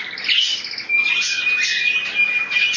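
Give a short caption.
Mixed indoor flock of pet budgies, canaries and small parrots chattering, chirping and squawking nonstop.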